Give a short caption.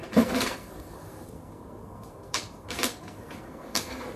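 Cable connectors and the plastic printer housing being handled as power and USB cables are plugged into the back of a thermal label printer: scattered clicks, knocks and cable rustles.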